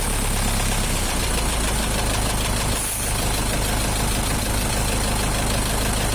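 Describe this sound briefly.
Zetor tractor's diesel engine idling steadily with an even diesel clatter, heard close to the engine block.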